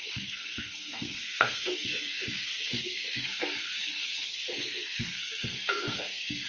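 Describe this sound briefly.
Spatula stirring prawn masala in a nonstick pan.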